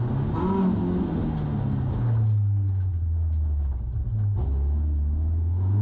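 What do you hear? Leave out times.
BMW E36 coupe drift car's engine heard from inside the cabin, its revs rising and falling over and over through a drift run.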